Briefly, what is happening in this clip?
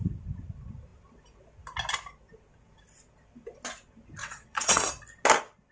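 Hands working on a Stihl MS250 chainsaw: scattered clicks, taps and low knocks of its plastic housing and controls, with small metal clinks.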